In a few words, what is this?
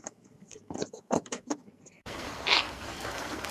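cat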